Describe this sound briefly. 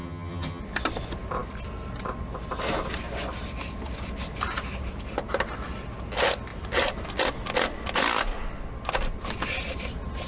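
Socket ratchet clicking as it tightens the bolt that holds a ground wire's ring terminal to the engine block.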